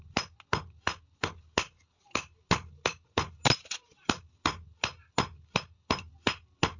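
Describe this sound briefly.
Hand hammer striking a red-hot steel bar on an anvil, forging it flat.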